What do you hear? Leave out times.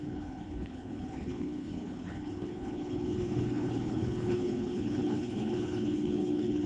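Train moving slowly through a rail yard during shunting.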